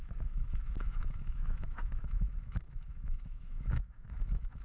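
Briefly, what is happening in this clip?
Wind buffeting the microphone of a mountain bike rider descending a loose dirt-and-gravel trail, with tyres rolling over the gravel. Frequent sharp clacks and rattles come from the bike over rocks and bumps.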